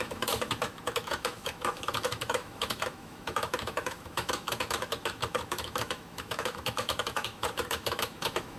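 Typing on a YUNZII ACTTO B303 typewriter-style keyboard with round keycaps over membrane switches: a rapid run of key clicks, with a brief pause about three seconds in and stopping near the end.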